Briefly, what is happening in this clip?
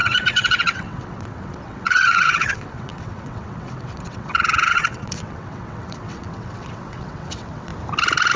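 Raccoon calling.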